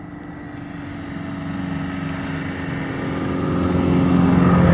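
A motor vehicle's engine approaching, its steady hum growing louder and loudest near the end as it draws close.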